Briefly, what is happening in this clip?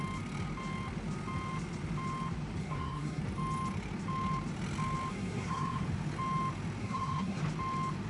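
Heavy construction vehicle's reversing alarm beeping at an even pace over the steady low running of its engine.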